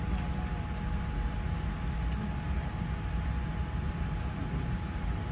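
Steady low rumble of a Boeing 787-9 airliner cabin on the ground before takeoff, with a faint steady whine over it.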